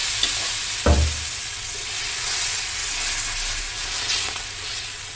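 Besan chilla batter sizzling on a hot iron tawa just after it is poured, as a steel ladle spreads it out. The sizzle slowly dies down, with one short knock about half a second in.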